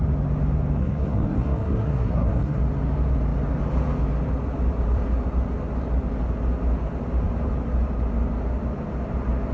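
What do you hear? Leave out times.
Pickup truck engine and exhaust, fitted with a resonator delete, custom exhaust pipe and K&N cold air intake, heard from inside the cab while driving: a steady low drone with road noise.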